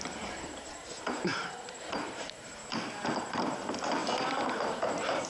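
Irregular knocks and clatter of feet landing on stacked chairs as someone jumps up and climbs the stack.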